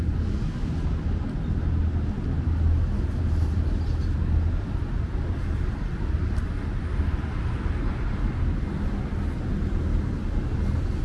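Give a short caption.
Street traffic with the steady low hum of an idling motor vehicle engine close by.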